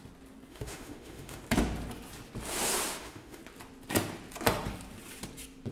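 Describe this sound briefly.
Packing tape on a cardboard box being slit with a knife and the flaps pulled open.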